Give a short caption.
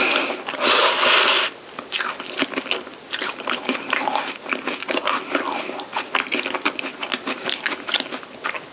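Close-miked biting and chewing of a chocolate-coated palmier carré, crisp puff pastry dipped in whipped cream: a steady run of crackly crunching.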